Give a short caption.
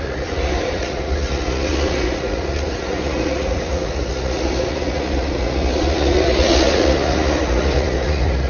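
Electric RC drift car's brushless motor whining up and down in pitch as it is throttled through drifts, with tyre noise on concrete.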